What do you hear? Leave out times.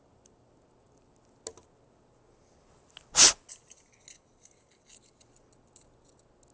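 Hand tools clinking and clattering on a workbench top.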